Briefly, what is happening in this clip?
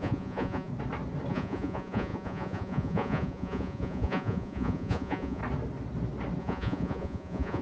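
Electrolux tumble dryer running, with a steady low hum from the motor and turning drum. Irregular clicks and light knocks come from the clothes tumbling inside, and a faint steady high whine sits above it all.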